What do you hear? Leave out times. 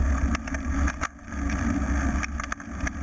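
Wind buffeting the microphone of a camera mounted on a mountain bike, mixed with the knobby tyre rolling over a dirt track: a loud, steady low noise.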